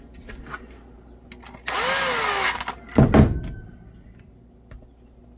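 Cordless impact driver running in a short burst, its motor pitch rising and falling, followed by two loud knocks.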